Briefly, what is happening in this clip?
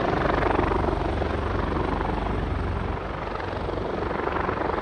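Police helicopter flying overhead.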